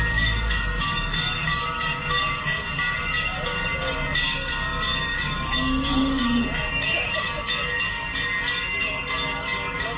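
Large cowbells on decorated cows clanging steadily in time with their walking, about three to four strokes a second, over a sustained ringing. A short low moo comes about five and a half seconds in.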